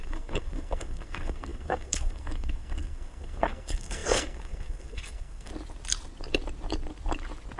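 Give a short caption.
Close-miked eating: a person biting into and chewing large glazed sausages, with irregular crunchy bites and sharp crackles and wet chewing between them.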